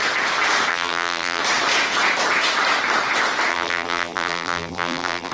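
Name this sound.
applause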